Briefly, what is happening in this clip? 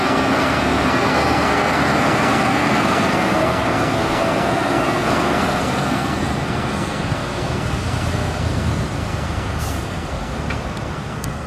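Diesel engine of a 2005 Scania P260 fire engine running as the truck pulls out and drives away.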